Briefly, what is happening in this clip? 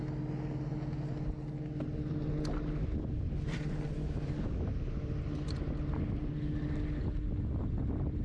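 Boat motor running steadily with a low, even hum, under wind buffeting the microphone and water noise, with a few light knocks.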